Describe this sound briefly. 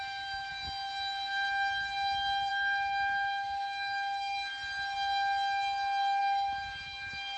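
Federal Signal 2001-130 outdoor warning siren sounding a steady, unchanging tone for a tornado warning, swelling and fading in loudness as it rotates.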